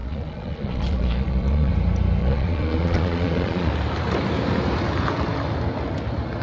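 Small SUV driving slowly across an asphalt parking lot: a faint, low engine rumble that swells about half a second in and holds steady.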